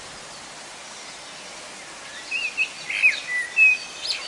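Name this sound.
bird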